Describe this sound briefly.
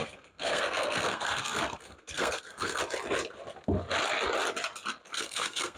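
Oil-wetted butcher paper rustling and crinkling as it is folded and wrapped around a slab of smoked pork belly, in long loud bursts with short pauses.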